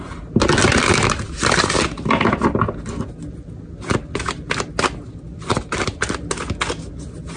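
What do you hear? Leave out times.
A deck of moon oracle cards being shuffled by hand.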